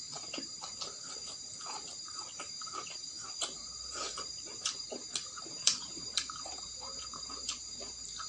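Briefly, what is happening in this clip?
Close-up eating sounds: irregular sharp clicks of chewing and of fingers mixing rice with boiled fiddlehead ferns. Under them runs a steady high chirring of crickets.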